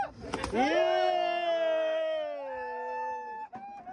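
A long, drawn-out wordless yell, held for about three seconds with its pitch sliding slowly down and a second voice joining near the end, from excited pier anglers whooping as a hooked shark is brought up. A few sharp knocks come just before it.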